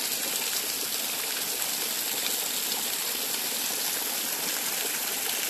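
Small waterfall: thin streams of water falling off a rock ledge and splashing steadily onto rocks and a shallow pool, a high, even hiss of spray.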